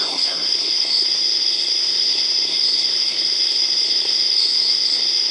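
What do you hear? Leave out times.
Steady high-pitched nighttime insect chorus of crickets, continuous throughout.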